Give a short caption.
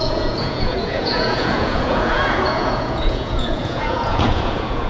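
Basketball bouncing on a hardwood gym floor, with voices echoing through a large hall and short high squeaks scattered through.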